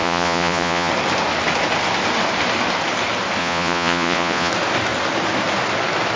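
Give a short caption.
OO-gauge model train running along the layout's track.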